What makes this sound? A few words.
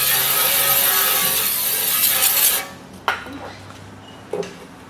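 aerosol spray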